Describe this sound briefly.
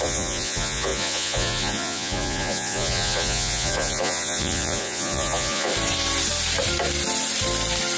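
A steak sizzling steadily as it fries in foaming fat in a pan.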